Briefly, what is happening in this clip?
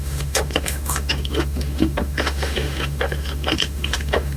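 A person biting and chewing a cream-topped croffle close to the microphone: crisp crunches and mouth clicks come irregularly throughout, over a steady low hum.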